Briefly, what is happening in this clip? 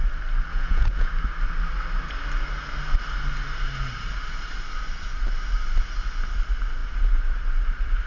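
Wind buffeting a GoPro's microphone while riding a bicycle along a city street, a steady rumble with rolling hiss.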